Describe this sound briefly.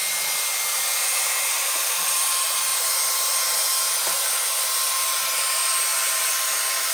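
Wolkinz Cosmo robot vacuum running: a steady rushing noise from its suction motor and brushes.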